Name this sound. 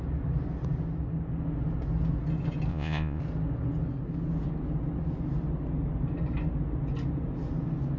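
ship engine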